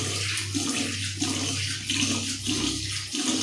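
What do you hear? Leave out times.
Tap water running into a bathroom sink and splashing over hands and a wet parakeet being washed under it. Three brief, sharp, louder sounds stand out, spread through the running water.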